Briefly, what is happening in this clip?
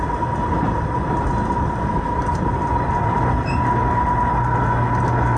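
Running noise of a diesel railcar heard from inside the car: a steady rumble of wheels on rail and engine, with a constant high hum.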